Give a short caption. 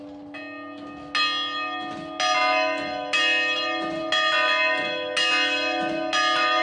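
Two church bells swinging in their belfry, heard up close, with the clappers striking in a steady peal and each stroke leaving a long ringing hum. The ringing first dies down.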